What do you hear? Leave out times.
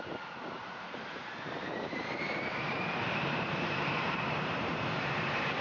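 The Airbus A320-211's two CFM56-5A1 turbofans spool up to takeoff thrust.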